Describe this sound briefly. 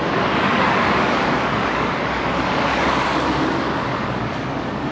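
City street traffic.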